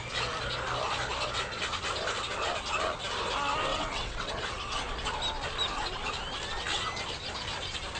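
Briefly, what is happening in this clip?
A mixed colony of nesting waterbirds (egrets, cormorants and roseate spoonbills) calling all at once: a dense, continuous tangle of overlapping croaks, squawks and chatter, with scattered short clicks.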